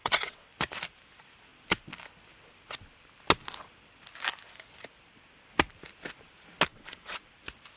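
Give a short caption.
Irregular sharp knocks and cracks of a long digging pole jabbing into soil and dry bamboo leaf litter to dig out a wild bamboo shoot.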